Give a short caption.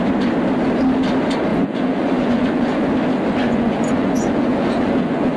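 Moving freight train heard from on board, right beside a truck trailer carried piggyback on a flatcar: a loud, steady rumble and rattle, with scattered sharp metallic clicks and squeaks.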